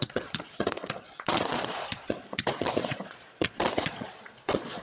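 Consumer aerial fireworks going off: a rapid, irregular run of sharp bangs and pops that comes in several quick clusters.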